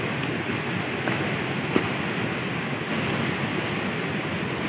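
Steady outdoor background noise with no clear single source, and one faint click about two seconds in.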